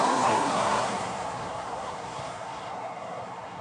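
Road traffic noise: the rush of a vehicle passing on the highway, loudest at the start and slowly fading away.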